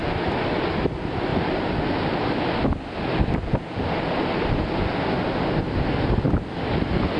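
Strong wind buffeting the microphone over the rush of a rough, whitecapped sea. The noise is uneven, easing briefly a few times.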